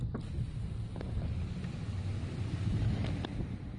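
Wind rumbling and buffeting on a phone microphone in a moving car, with a rushing hiss that comes in about half a second in.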